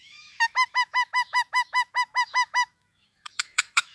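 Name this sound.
parrot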